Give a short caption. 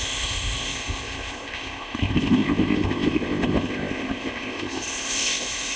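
Scuba diver breathing through a regulator underwater.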